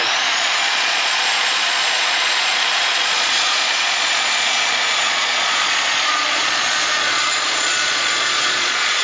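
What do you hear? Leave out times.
Corded circular saw cutting a sheet of plywood roof decking in one long, steady cut.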